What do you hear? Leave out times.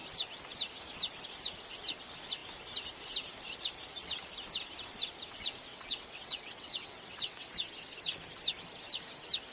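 Domestic chicks peeping steadily.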